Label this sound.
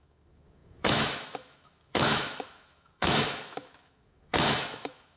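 rifle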